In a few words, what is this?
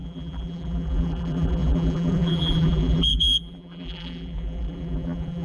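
whistle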